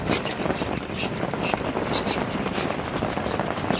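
Rain falling on a clear plastic cover overhead: a steady hiss with scattered, irregular drop ticks.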